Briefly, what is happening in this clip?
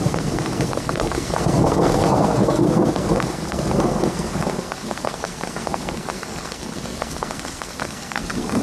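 Rolling thunder from a thunderstorm, rumbling in several long swells.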